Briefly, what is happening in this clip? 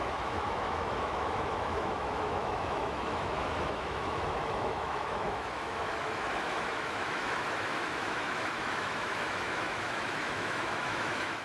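Passenger coaches of an express train rushing past at speed in heavy rain, a dense rumble of wheels on rail mixed with the hiss of downpour.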